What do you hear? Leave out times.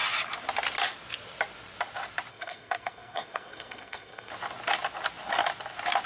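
Small screwdriver working the screws of a plastic VHS cassette shell: irregular light clicks and scrapes, with a few sharper clicks scattered through.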